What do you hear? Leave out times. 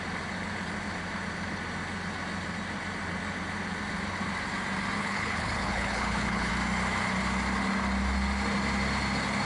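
DB Class 641 diesel railcars on the line. One approaches and passes.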